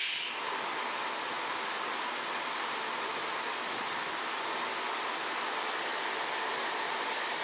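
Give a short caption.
Haas HRT 310 rotary table running, turning a tombstone fixture, heard as a steady mechanical hum with a faint whine.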